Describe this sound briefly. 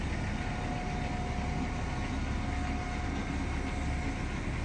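Diesel engine of a HOWO vacuum tank truck idling steadily with a low rumble.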